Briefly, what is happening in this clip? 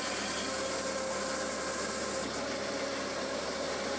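A Massey-Harris Model 30 tractor running at PTO speed, driving a homemade wood splitter's step-up gearing and single-stage hydraulic pump: a loud, steady mechanical din with a constant whine.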